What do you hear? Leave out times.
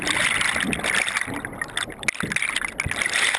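Whitewater rushing and churning around a kayak, with scattered knocks against the kayak and camera.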